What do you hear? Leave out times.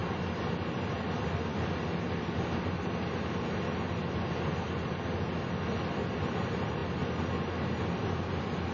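Steady drone of a single-engine turboprop plane, a Cessna 208 Caravan, flying low overhead, heard through a vehicle's window.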